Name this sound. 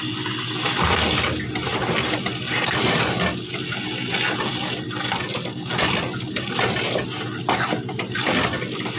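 saucepan stirring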